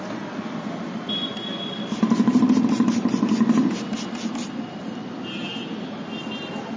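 Street traffic noise, with a motor vehicle passing close by from about two seconds in, loudest for about two seconds. A few short high-pitched tones sound briefly, around the middle and near the end.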